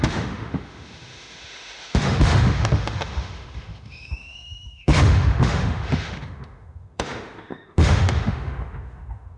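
Aerial fireworks shells bursting: several heavy booms a few seconds apart, each followed by a long rumble that dies away slowly, with a sharper crack between them. A brief high whistle sounds about halfway through.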